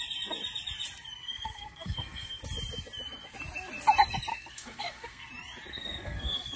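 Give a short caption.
Rooster clucking.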